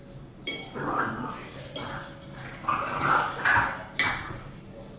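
Metal fork clinking sharply against a bowl three times: about half a second in, midway, and near the end. Short vocal sounds come in between, as loud as the clinks.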